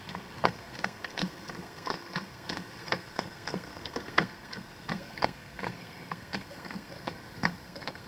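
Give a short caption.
Modified Miele W1 toy washing machine running a rinse, with water in the drum as it turns.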